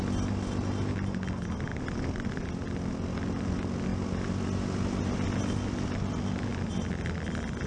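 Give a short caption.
Briggs & Stratton LO206 single-cylinder four-stroke racing kart engine at full race pace, its note falling and climbing again several times as the kart brakes for corners and accelerates out.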